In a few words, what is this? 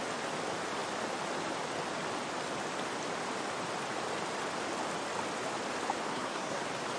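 stream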